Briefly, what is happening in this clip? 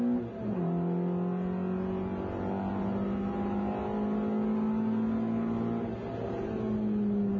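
Competition car's engine heard from inside the cabin, driven hard. Its pitch climbs.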